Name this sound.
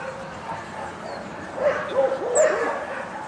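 dog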